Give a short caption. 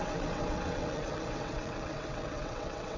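Opel Insignia's engine running at idle while the car rolls slowly away in reverse, a steady engine note that grows slightly fainter.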